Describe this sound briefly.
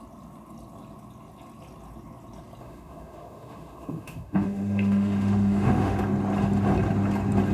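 Midea front-loading washing machine: water trickling in quietly during filling.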